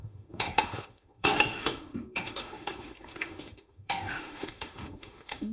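Metal spoon scraping and knocking against a steel cooking pot as chicken pieces are added and stirred into the curry base. The clatter comes in a few separate bouts with short pauses between.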